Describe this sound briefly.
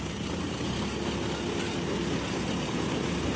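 Backhoe loader's diesel engine running steadily as it works.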